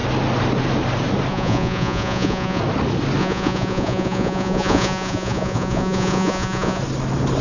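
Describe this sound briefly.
A small fishing tender's outboard motor running at a steady pitch while under way, with water rushing past the hull and wind buffeting the microphone.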